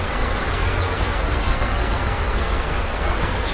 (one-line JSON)
{"title": "Kerkerbachtal, Hofen, Runkel, Deutschland - forest ambience, Kerkerbach river sound", "date": "2022-02-07 13:35:00", "description": "Kerkerbachtal between villages Hofen and Eschenau, late Winter, early spring birds, sound of the Kerkerbach creek\n(Sony PCM D50, Primo EM272)", "latitude": "50.43", "longitude": "8.17", "altitude": "181", "timezone": "Europe/Berlin"}